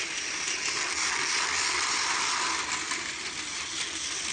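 Battery-powered Plarail toy train running on plastic track: a steady whir from its small gear motor with rattling wheels, louder for a second or two midway.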